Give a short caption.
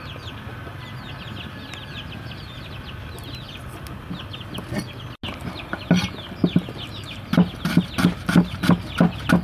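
Cleaver blade knocking on a wooden chopping board: scattered single cuts through limes.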